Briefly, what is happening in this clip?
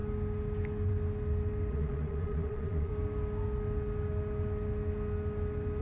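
Ferry machinery humming steadily.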